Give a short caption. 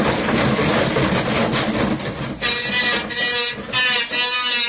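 Front-loading washing machine spinning with a brick in its drum, the whole cabinet banging and rattling violently from the unbalanced load.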